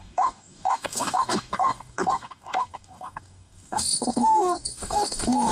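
White-breasted waterhen (ruak-ruak) calling: a rapid run of short, sharp notes that drop in pitch, two to three a second. About three and a half seconds in, a different, louder sound with a high hiss and held pitched notes takes over.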